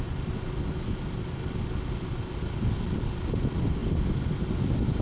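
Riding noise from a moving motorbike: low engine and road rumble with wind buffeting the phone's microphone, the buffeting getting stronger about halfway through.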